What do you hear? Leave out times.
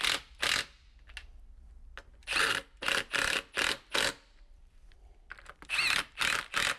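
A cordless power driver runs in the 10 mm bolts of a transfer case tail housing in short, loud bursts.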